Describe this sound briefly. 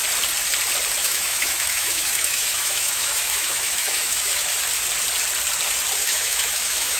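Steady rush and patter of water falling into a rock pool from a small waterfall.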